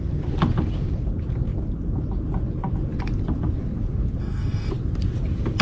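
Steady low rumble of wind and water around a kayak, with faint clicks and taps from handling a hooked fish and a sharper tap about five and a half seconds in.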